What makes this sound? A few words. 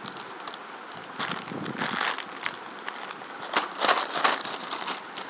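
snack packet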